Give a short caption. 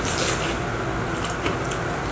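Soft, wet sounds of quesabirria tacos dipped in consommé being eaten close to the microphone: scattered squishy chewing and smacking clicks, with dripping broth.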